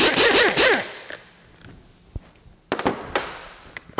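Pneumatic impact wrench hammering a 16 mm nut off the top of a shock absorber. A rapid, loud burst of impacts stops about a second in. A few short knocks follow about three seconds in.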